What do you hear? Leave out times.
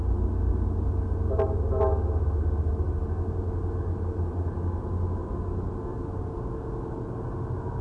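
MBTA commuter rail train's bilevel coaches rolling past on the track, a heavy low rumble that fades steadily as the train moves off.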